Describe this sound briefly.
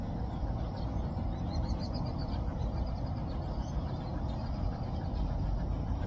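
Jindo dog panting steadily while sitting at rest, over a steady low rumble.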